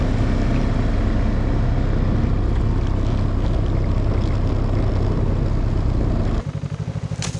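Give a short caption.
Snow machine (snowmobile) engine running, heard across several cuts.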